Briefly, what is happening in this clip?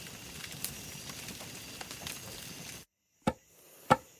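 Leaf-and-branch fire burning with a steady hiss and occasional small crackles.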